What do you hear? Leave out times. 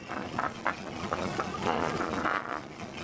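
Small narrow-gauge locomotive running along a garden track.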